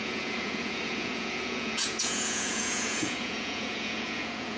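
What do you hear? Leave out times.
Argon spot-welding station with a pneumatic clamping fixture, over a steady machine hum.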